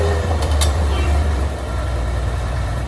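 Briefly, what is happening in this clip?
Komatsu D53A crawler bulldozer's diesel engine running steadily under load as it pushes soil with its blade, a loud low drone.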